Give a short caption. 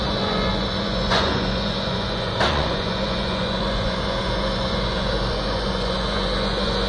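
Heavy trucks and machinery running steadily.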